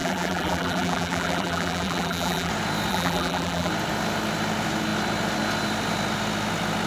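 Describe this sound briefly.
Mahindra 475 tractor's four-cylinder diesel engine running steadily while it powers a rear-mounted backhoe digging soil.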